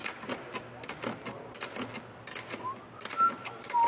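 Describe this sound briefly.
Irregular sharp clicks and rattles of a manual RV awning's metal travel-latch hardware being worked loose by hand.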